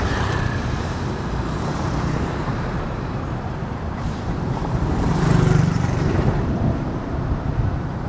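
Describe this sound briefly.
Street traffic.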